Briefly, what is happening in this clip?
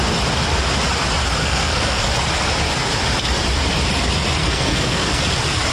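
Steady, loud rush of flowing water echoing in a cave passage, like a nearby underground stream or waterfall.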